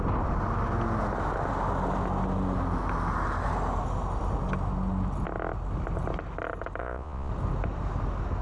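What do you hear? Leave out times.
Gusty wind buffeting the microphone through the open pickup cab, over the low steady rumble of the idling truck.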